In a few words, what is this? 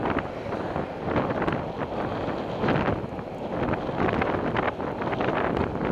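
wind noise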